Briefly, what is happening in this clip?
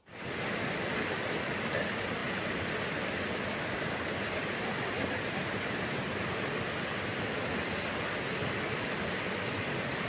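Shallow, fast mountain stream rushing over rocks.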